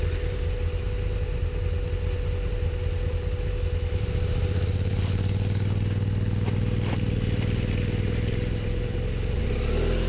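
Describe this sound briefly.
Adventure motorcycle's engine running steadily while riding, with a heavy low rumble.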